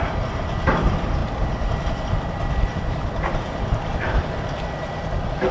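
Steam-powered lake freighter passing close by: a steady low rumble from its machinery with a faint constant whine over it. A few short, sharp knocks come at irregular moments, the strongest right at the start and about half a second in.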